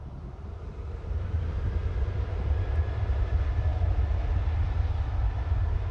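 Boeing 737-800's CFM56-7B turbofan engines running loud as the airliner rolls out on the runway after touchdown, with a deep rumble underneath. The sound grows louder about a second in, then holds steady.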